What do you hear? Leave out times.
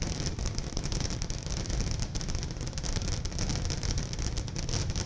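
Fireworks in a dense, continuous barrage.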